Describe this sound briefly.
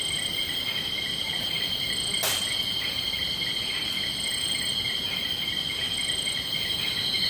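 Night insect chorus: crickets trilling steadily.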